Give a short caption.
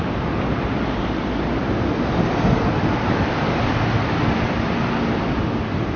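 Continuous rushing road and wind noise heard from a moving bicycle in city traffic.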